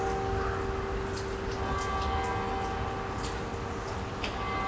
Sachsenstr., Karlsruhe, Deutschland - morning backyard ambience with crows
lots of crows gather in the morning on the roofs, weekend morning ambience in a backyard, raindrops
(Sony PCM D50)
Karlsruhe, Germany